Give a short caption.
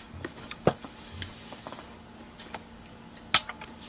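Small metal parts of a BSR UA15SS record changer clicking and tapping as its idler wheel assembly is handled and fitted.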